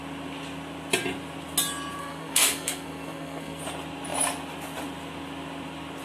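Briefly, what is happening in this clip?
A few sharp clicks and clinks of a ceramic teacup and tea-bag packets being handled on a stone kitchen counter.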